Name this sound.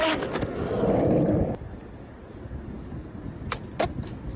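skateboard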